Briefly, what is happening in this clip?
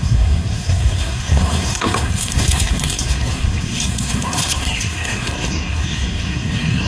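A wet nylon cast net being handled and picked through by hand to free the catch, with scattered sharp clicks and rustles over a low rumble.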